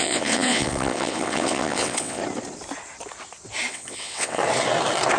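Plastic wheels of a toy ride-on car rolling over rough asphalt, a gritty rumble that eases off about halfway through and picks up again near the end. A brief hummed tune is heard at the very start.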